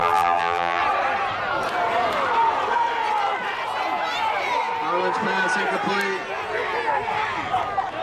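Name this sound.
crowd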